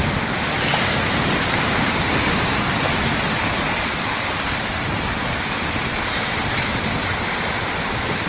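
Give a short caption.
Sea surf washing in a steady rush, swelling and easing gently.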